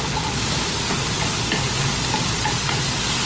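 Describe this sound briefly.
Hand-chopped meat sizzling in oil in a stainless steel skillet as it is stir-fried until cooked through, with a steady hiss and frequent irregular clicks and scrapes of the utensil against the pan.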